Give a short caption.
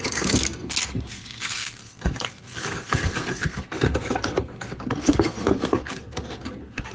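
A cardboard trading-card box and the card packs inside it being handled.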